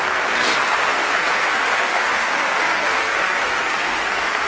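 Large audience applauding, a dense and even sound of many hands clapping.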